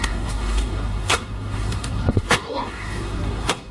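Wet clothes being beaten by hand against a concrete washing slab: three sharp slaps about a second apart, with a couple of dull thuds between them.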